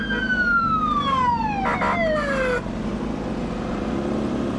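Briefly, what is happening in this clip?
Yamaha YZF-R6 inline-four engine running steadily at low speed in traffic, with rushing wind.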